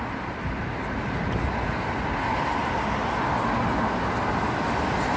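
Steady city street traffic noise from passing cars, slowly getting louder toward the end.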